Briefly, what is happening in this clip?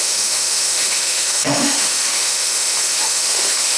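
Beaten eggs sizzling in hot oil in a cast-iron skillet, a steady hiss.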